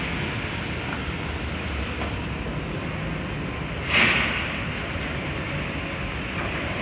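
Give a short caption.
City street traffic noise.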